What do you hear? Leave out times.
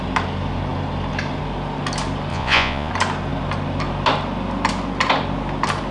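Ferguson TED20 tractor gear lever being worked by hand through the gears, the selector clicking and clunking irregularly as each gear engages, over a steady low hum. The freshly reassembled lever is selecting all the gears cleanly.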